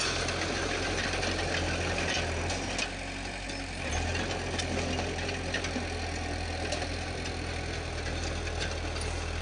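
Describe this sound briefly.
Heavy construction machine's diesel engine running steadily.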